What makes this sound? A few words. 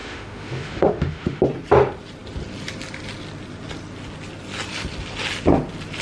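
plastic wrap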